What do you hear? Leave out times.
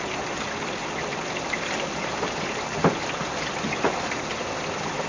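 Heavy rain shower pouring down as a steady hiss, with scattered drops tapping.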